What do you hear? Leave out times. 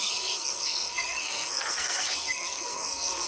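Insects chirring in a steady, high, evenly pulsing drone.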